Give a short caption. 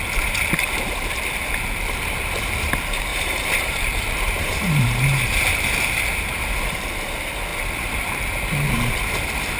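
Rushing, splashing water of a shallow river riffle as a kayak runs through it.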